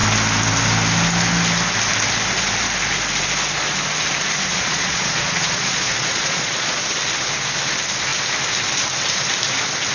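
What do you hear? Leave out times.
Heavy rain pouring steadily, an even hiss.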